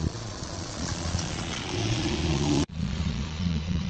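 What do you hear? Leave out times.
Street traffic: a car passes, its engine rising in pitch as it speeds up. After a sudden cut, a vehicle engine runs steadily with a low hum.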